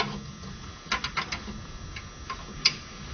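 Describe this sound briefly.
Ratcheting wrench clicking in irregular runs of short strokes as bolts are tightened, with brief pauses between runs.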